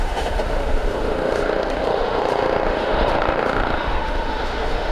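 Eurocopter EC135T3 (Airbus H135) helicopter on a low, slow landing approach, its twin Turbomeca Arrius turboshafts and rotors making a steady whining drone over a low rumble.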